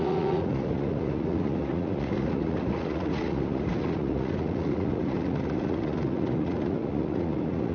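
Inside a jet airliner's cabin during the takeoff roll: the engines at takeoff power and a dense, steady rumble from the wheels on the runway, which sounds a bit scary. A steady humming tone stops about half a second in.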